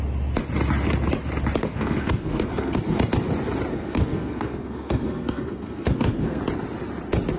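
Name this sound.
firework cake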